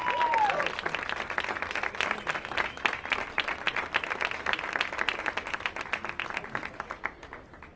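Audience applauding, a dense patter of many hands clapping that gradually thins and dies away near the end.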